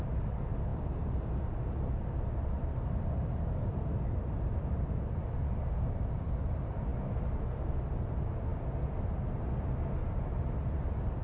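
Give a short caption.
2020 MAN TGX truck's diesel engine running at a steady cruise with steady road and tyre noise, a deep rumble that holds level without change.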